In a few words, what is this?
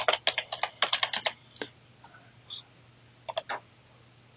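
keyboard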